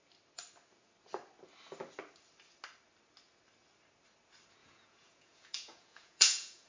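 Sharp metal clicks and taps of pins being pushed through an AR lower receiver to lock a drop-in trigger unit in place. There are about eight separate clicks, and the loudest comes about six and a half seconds in.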